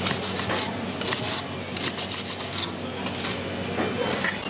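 Serrated knife sawing through a stack of crisp toasted bread on a wooden cutting board: several short crunching, scraping strokes over a steady low hum.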